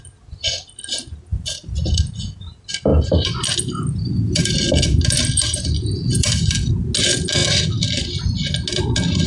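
Hands pressing and working gritty potting mix around a plant's trunk in a pot: scattered small crackles and clicks of the grains shifting and rubbing. A steady low rumble runs underneath from about two and a half seconds in.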